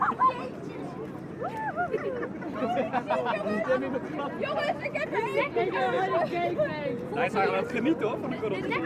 Amsterdam, Nederlands - Horses on the central square of Amsterdam
On the central square of Amsterdam, Horses and carriage, tourists shouting and joking.
Amsterdam, Netherlands